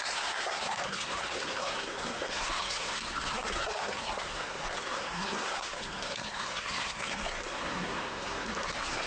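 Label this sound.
waves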